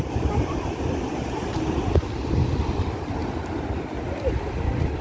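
Sea surf washing and breaking on the shore, with wind rumbling on the microphone and a brief knock about two seconds in.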